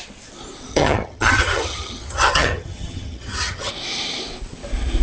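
Painted steel roofing sheet being knocked and handled while it is shaped with hand tools: a few sharp metallic knocks, the loudest a little over half a second in, with rattling and rubbing of the sheet between them.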